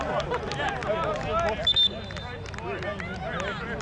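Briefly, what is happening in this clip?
Players shouting across a football pitch.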